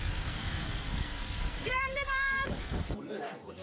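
Loud rumbling noise of a vehicle on the move, with one held high note sounding for just under a second about two seconds in. The rumble cuts off suddenly about three seconds in.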